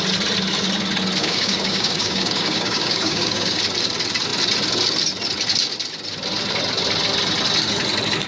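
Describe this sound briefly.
Old farm tractor's engine running steadily while the tractor drives over a rough dirt track.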